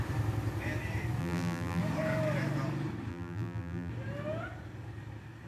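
A low, steady engine rumble with faint voices in the background, growing quieter over the last couple of seconds.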